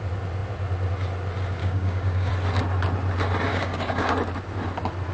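Rustling and handling noise with a few sharp clicks, loudest about three and a half to four and a half seconds in, over a steady low hum.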